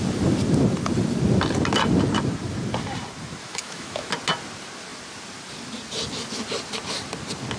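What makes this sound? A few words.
knife cutting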